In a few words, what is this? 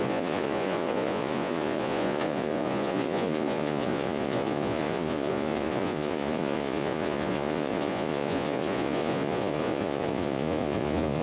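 knife chopping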